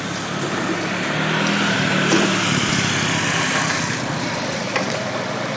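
A road vehicle going by, its engine and tyre noise swelling and then fading over a few seconds, with a sharp click about four and a half seconds in.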